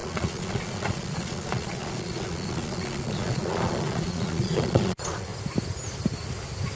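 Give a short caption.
Hoofbeats of an Irish Sport Horse mare under saddle, mostly cantering on gravelly arena footing: a steady repeating rhythm of hoof strikes.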